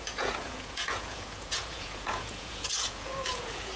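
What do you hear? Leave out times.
A metal spoon stirring a large aluminium pot of cooking leafy greens, with irregular clinks and scrapes of the spoon against the pot over a steady sizzle.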